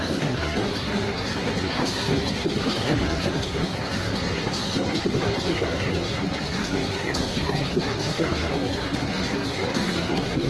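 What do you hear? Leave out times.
Automatic cup mask production line running: a steady, dense mechanical clatter of many small, irregular clicks and knocks from its working stations and conveyor.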